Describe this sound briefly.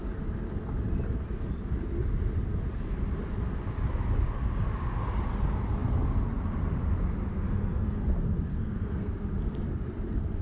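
Steady rumbling road and wind noise from a bicycle ride along a road, with a low drone that swells and fades a few times.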